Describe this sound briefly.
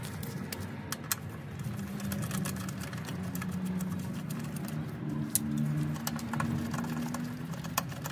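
Socket wrench clinking and clicking on the alternator's 15 mm mounting bolts as they are worked loose, in irregular sharp metallic clicks.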